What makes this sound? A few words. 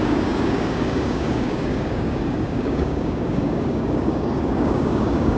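surf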